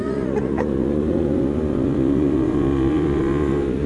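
Ducati V-twin motorcycles accelerating on the road, engine note rising in pitch for about two seconds and then holding steady, with wind noise on the microphone.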